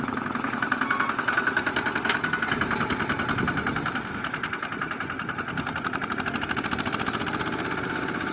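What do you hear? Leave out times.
Kubota two-wheel walking tractor's single-cylinder diesel engine running steadily under load as the mud-caked cage wheels pull it out of the mud.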